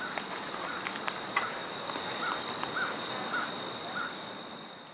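Outdoor ambience of insects and a bird: a steady high insect trill, with a short chirp repeated every half second or so. It fades and cuts off just before the end.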